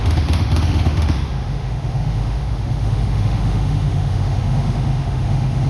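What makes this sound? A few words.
motorcycle engine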